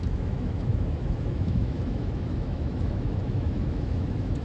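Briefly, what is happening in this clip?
Steady low road rumble inside a car's cabin at highway speed, tyres running on wet pavement.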